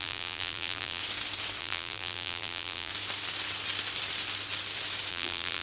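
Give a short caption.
Paneer tikka skewers (paneer, tomato, onion and capsicum on wooden sticks) sizzling steadily as they fry in butter in a nonstick pan.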